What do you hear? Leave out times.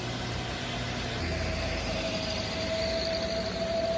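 Road traffic going by: diesel light trucks and motorcycles passing with a steady engine rumble and tyre noise.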